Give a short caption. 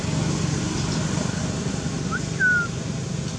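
Steady low outdoor rumble with no clear source.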